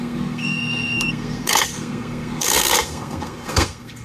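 Boat engine starter motor bench-tested off a jump starter pack, its solenoid just cleaned: a short beep from the pack, then two brief bursts of the starter spinning, about two and three seconds in, the second one longer, and a sharp click near the end.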